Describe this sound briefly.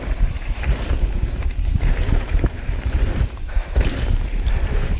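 Mountain bike ridden on a dirt trail: wind buffeting the action camera's microphone over tyre and bike noise.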